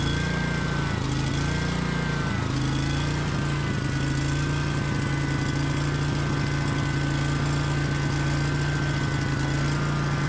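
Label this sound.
lawn mower engine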